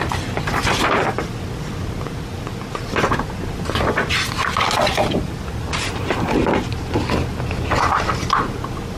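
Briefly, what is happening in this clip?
Sheets of patterned paper being lifted out of a cardboard box and handled.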